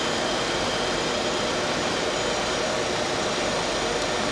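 Steady flight-deck noise of a jet airliner on final approach: an even hiss and rumble of air rushing past the cockpit, with the engines at approach power underneath.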